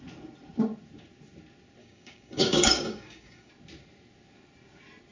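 Hand work with thin steel leader wire being bent around a nail set held in a bench vise: scattered light metallic clicks and ticks, and a short, loud rasping scrape about two and a half seconds in.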